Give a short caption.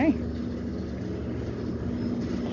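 A steady low mechanical hum, a few unchanging tones held without a break.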